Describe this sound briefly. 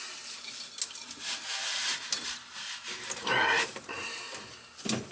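Rubbing and scraping of a hose being pulled out of a cut-open galvanized drain pipe and wiped with a rag, with scattered clicks and knocks.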